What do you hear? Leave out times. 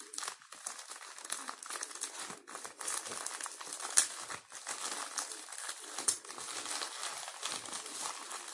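A plastic mailer bag crinkling and crackling continuously as it is handled and pulled open by hand.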